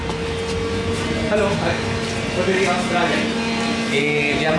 Prinzenallee, Soldiner Kiez, Wedding, Berlin, Deutschland - Prinzenallee, Berlin - In the bakery at the corner Biesenthaler Straße
Beim Flyer-Verteilen in der Bäckerei, Prinzenallee Ecke Biesenthaler Straße.
Berlin, Germany